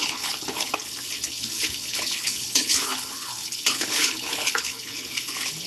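Metal ladle stirring crabs and shrimp in thick sweet-and-sour sauce in a metal pot: irregular scrapes and clinks of shells and ladle against the pot over the sauce cooking, with a faint steady low hum underneath.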